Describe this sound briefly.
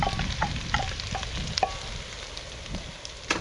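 Egg and onion sizzling in a thin wok as they are stirred with a wooden spatula.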